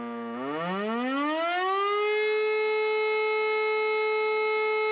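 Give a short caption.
E57 electromechanical motor siren sounding the 'Feueralarm' fire-brigade signal.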